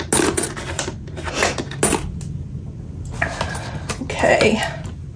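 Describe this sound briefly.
Loose coins clinking in a small zippered pouch as they are handled, in several short separate jingles, with rustling of the pouch between them.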